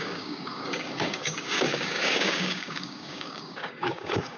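Handling sounds as coax antenna cable is worked by hand: a few sharp clicks and knocks with a short stretch of rustling and scraping in the middle.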